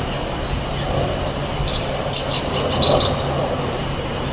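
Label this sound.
vehicle engine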